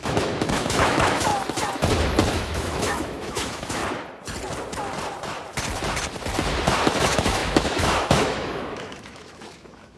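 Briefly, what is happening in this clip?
Sustained rapid gunfire, with bullets striking a concrete wall.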